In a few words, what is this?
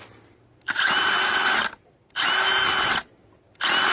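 impact driver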